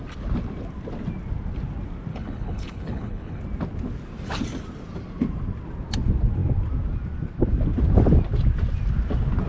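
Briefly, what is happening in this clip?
Wind buffeting the microphone on a bass boat's bow, with small waves slapping against the hull in short splashes.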